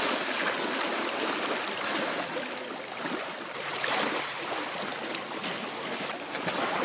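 Small lake waves lapping and washing over the rocks at the water's edge, a steady wash of water that swells and eases.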